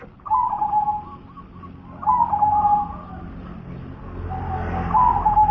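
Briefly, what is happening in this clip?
Zebra dove (perkutut) cooing.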